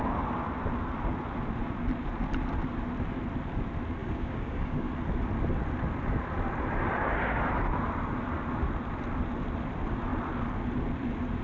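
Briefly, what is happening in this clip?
Wind buffeting the microphone of a camera mounted on a moving road bike, over steady tyre and road rumble.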